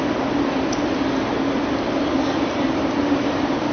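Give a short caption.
Steady low background hum, with a few faint small clicks scattered through as a large cooked shrimp is peeled by hand.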